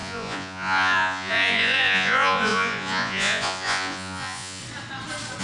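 Untranscribed voices calling out in a large room, with a few short sharp impact sounds about halfway through.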